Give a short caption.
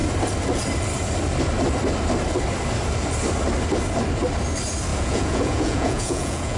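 Coal hopper wagons of a long freight train rolling past on a curve: a steady heavy rumble of wheels on the rails, with brief high wheel squeals now and then.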